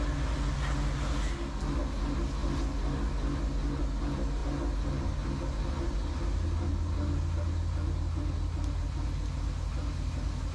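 A Dutch barge's diesel engine running steadily under way, a low, even hum whose deepest part grows stronger about halfway through.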